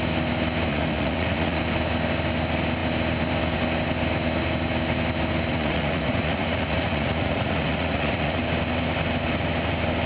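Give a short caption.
Piper PA-28 Archer's four-cylinder Lycoming engine and propeller running steadily at cruise power, heard inside the cabin.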